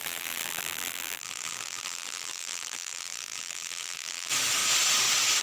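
Steady rushing of water pouring over rocks in a waterfall and rocky stream, an even loud hiss, briefly dropping out and resuming about a second in.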